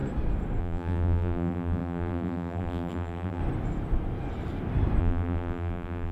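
Fagradalsfjall volcano erupting: a deep, irregular rumbling roar that swells and eases every second or so.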